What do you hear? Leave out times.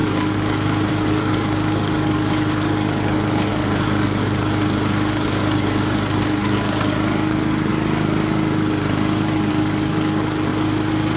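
Honda walk-behind lawn mower engine running steadily under load while cutting grass and leaves, with a few sharp clicks scattered through.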